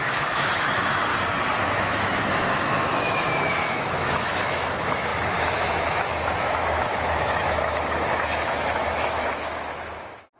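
KLM Embraer 175's two turbofan jet engines running loud through touchdown and the landing rollout, a steady rushing noise with a faint falling whine about three and a half seconds in. The sound fades out about nine and a half seconds in.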